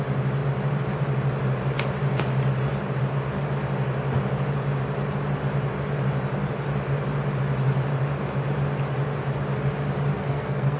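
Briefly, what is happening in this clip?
A steady low hum with an even hiss, the constant background noise of a room such as a running fan.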